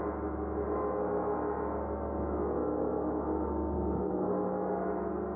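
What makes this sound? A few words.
gong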